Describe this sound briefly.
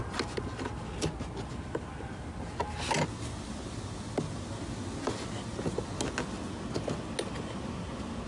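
Small clicks and rattles of a scooter fuel pump, its rubber fuel hoses and metal spring hose clamps being handled and pushed into place by hand.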